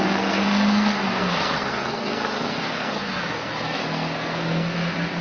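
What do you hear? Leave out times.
Lifted Ford F-250 pickup accelerating hard down a drag strip. Its engine note climbs and drops back as it shifts up.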